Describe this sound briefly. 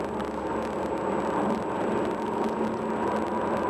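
Steady road and tyre noise with engine hum, heard from inside a car's cabin cruising on a freeway, with a thin tone that drifts slowly in pitch.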